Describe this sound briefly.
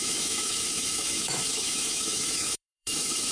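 Steady hiss of a kitchen.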